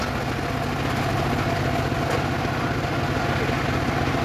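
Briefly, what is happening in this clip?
Engine-driven mobile circular sawmill running steadily, its large blade ripping a weru (Albizia) log into boards. The engine drone is constant while the hissing sawing noise eases off a couple of times, briefly, as the log is drawn back and repositioned for the next pass.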